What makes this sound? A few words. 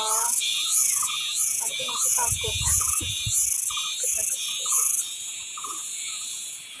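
insect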